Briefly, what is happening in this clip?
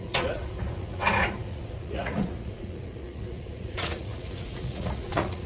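A split log being laid into the steel firebox of an offset smoker, knocking several times against the grate and firebox walls as it is set on the coals.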